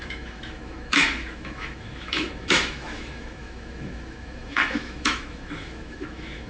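Hard plastic clicks and knocks from a Dyson V7 cordless vacuum's cyclone and canister unit being handled, with its bin-emptying release pushed and worked. There are several sharp clicks, the loudest two in the first half and a pair shortly after.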